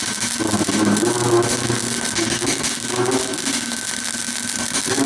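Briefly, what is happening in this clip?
Gasless flux-cored wire welding arc from a MIG/MAG welder, crackling and spattering without a break, with a wavering buzz underneath.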